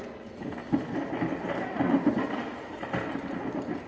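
A handheld phono cartridge's stylus dragging across the grooves of a stack of spinning vinyl records, giving a rough, crackling, rumbling noise that starts suddenly.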